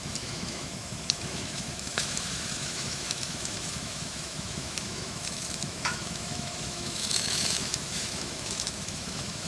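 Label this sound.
campfire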